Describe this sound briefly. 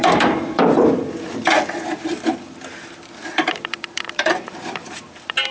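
Hammer blows on a rusted, seized cast-iron front brake drum.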